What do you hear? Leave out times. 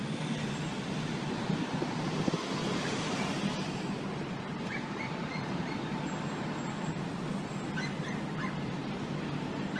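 City street traffic: a steady low hum of idling and passing trucks, vans and cars, with a few brief louder swells of hiss as heavier vehicles go by.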